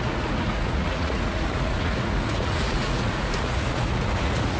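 Steady rain falling on wet pavement, with a few faint drip ticks.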